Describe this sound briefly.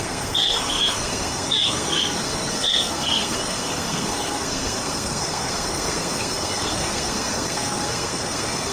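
Forest ambience: a steady, high-pitched insect drone.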